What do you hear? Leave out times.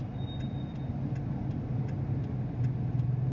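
Car engine and street traffic heard from inside the car's cabin as a steady low drone.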